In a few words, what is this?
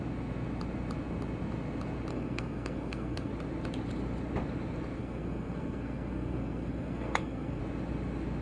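knife cutting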